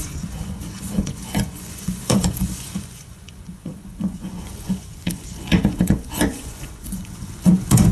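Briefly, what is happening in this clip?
Small metal pick clicking and scraping against a kitchen faucet body as an O-ring is pried off and rolled up it, with gloved hands rubbing and handling the parts. Scattered light clicks throughout, with a few sharper ones.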